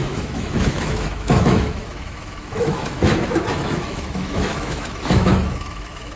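Samfull SF-420WM automatic vertical bag-packing machine running: a steady mechanical hum with repeated sharp knocks at uneven intervals as it cycles, sealing filled bags and dropping them onto the output conveyor.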